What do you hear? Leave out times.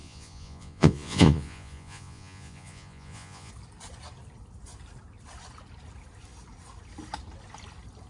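Seaside ambience: wind rumbling on the microphone over small waves lapping and trickling at the shore.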